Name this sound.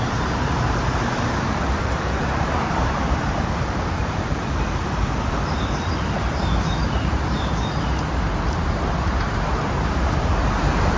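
traffic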